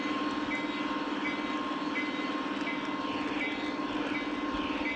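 Three-rail O-gauge model train running on its track, heard from on board: a loud, steady motor hum and wheel noise, with a short high tone repeating about every three-quarters of a second.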